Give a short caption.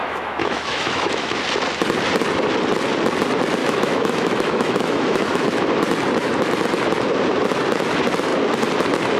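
Professional aerial fireworks display: a dense, continuous barrage of shell bursts and crackling.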